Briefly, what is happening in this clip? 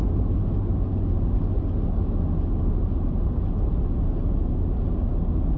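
Car cruising at expressway speed.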